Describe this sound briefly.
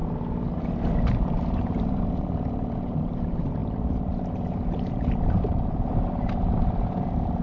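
Wind buffeting the microphone over water on a fishing kayak, a steady low rumble.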